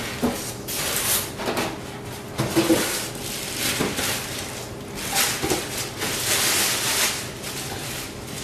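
Cardboard box and plastic packaging rustling and crinkling as items are pulled out, with a few knocks about two and a half seconds in. Near the end, a plastic bag crinkles around a wrapped metal part.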